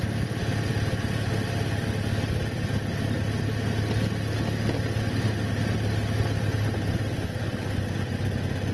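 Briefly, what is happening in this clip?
Motorcycle engine running at a steady, even speed while riding along a dirt road, a constant low hum under a haze of wind and tyre noise.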